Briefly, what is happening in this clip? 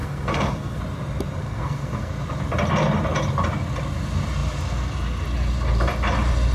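Hitachi Zaxis 200 hydraulic excavator working.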